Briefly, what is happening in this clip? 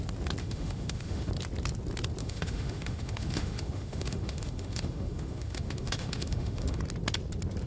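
Wood fire in a fireplace crackling, with frequent irregular sharp pops over a steady low rumble.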